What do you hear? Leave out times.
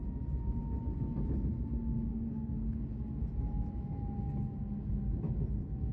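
VLocity diesel railcar under way, heard from the driver's cab.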